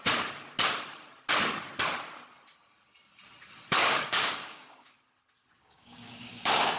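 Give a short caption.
Rifle shots fired in quick succession, each ringing off the walls of the indoor range.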